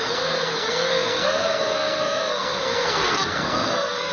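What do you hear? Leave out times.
Emax 2204 2300kv brushless motors and propellers of a ZMR250 racing quadcopter on a 4S lipo, heard from on board: a loud whine that rises and falls in pitch with the throttle, with three sharp dips where the throttle is chopped and punched again.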